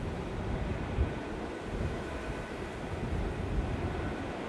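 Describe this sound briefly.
Freight train hauled by two diesel-electric locomotives passing at a distance: a steady low rumble of engines and wagons, with a faint steady whine above it.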